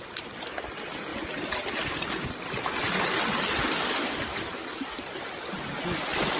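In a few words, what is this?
ocean waves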